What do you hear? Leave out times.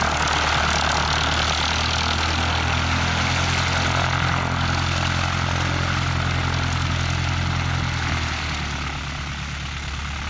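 De Havilland Chipmunk's four-cylinder Gipsy Major engine and propeller running at low power as the plane taxis on grass.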